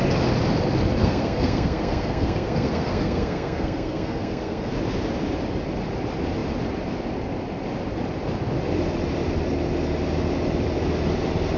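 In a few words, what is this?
motorcycle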